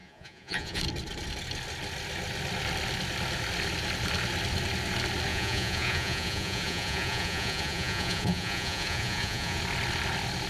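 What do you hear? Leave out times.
A Cessna 182H's Continental O-470 six-cylinder engine being started: a few brief cranking bursts.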